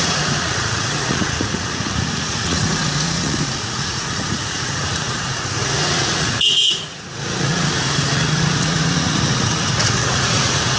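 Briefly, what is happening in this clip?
Small motor scooter engines running at low speed.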